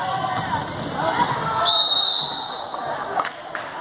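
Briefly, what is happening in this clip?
Basketball bouncing on a hardwood gym floor during play, under the shouts of players and spectators.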